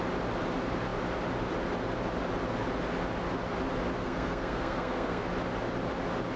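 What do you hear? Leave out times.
Jetmelter stack melter aluminum melting furnace running: a steady rushing noise with a constant low hum under it.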